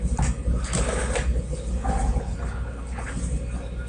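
Handling noise close to a webcam microphone: two short knocks or rustles about half a second and a second in, and a faint short voice-like sound around two seconds, over a steady low electrical hum.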